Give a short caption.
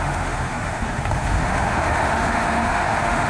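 Mobile crane's engine and hydraulics running steadily while the outrigger cylinder extends and presses its foot down onto steel pads.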